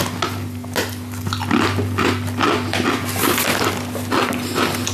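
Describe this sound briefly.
A hand rummaging in a crinkly plastic bag of sweet chilli pretzel thins.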